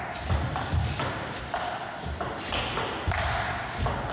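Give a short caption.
Table tennis ball clicking off rackets and bouncing on the table through several rallies.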